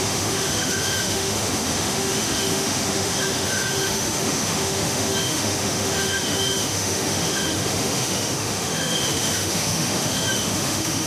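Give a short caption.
Codimag Viva 340 label printing press running.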